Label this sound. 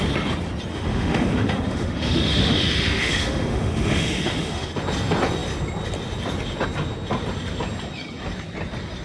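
freight train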